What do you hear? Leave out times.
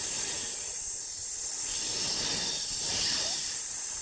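A steady hiss, strongest in the high range, with no distinct events in it.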